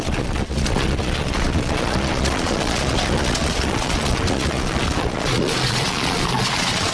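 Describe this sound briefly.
Large hailstones and heavy rain pelting down in a dense, steady clatter of impacts, with wind.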